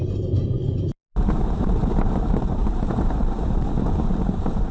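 Steady low road and engine noise inside a moving car, which cuts out briefly about a second in. It is followed by loud, steady heavy rain hitting the car's windscreen and body, mixed with tyres hissing through standing water on a wet motorway.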